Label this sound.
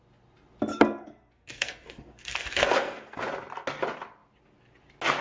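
ice cubes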